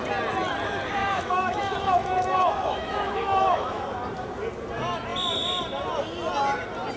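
Overlapping shouts and chatter of children and adults on a rugby pitch, with one short, steady blast of a referee's whistle about three-quarters of the way through.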